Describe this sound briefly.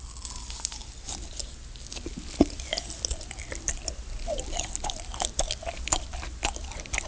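Close-miked eating sounds of biting into and chewing a peach-shaped wagashi (Japanese sweet with a bean-paste filling), a dense run of many small mouth clicks.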